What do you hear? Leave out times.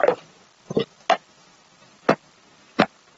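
Glass jar being dipped into a plastic paint palette and pressed rim-down onto paper, again and again: about eight short taps and clicks at uneven spacing.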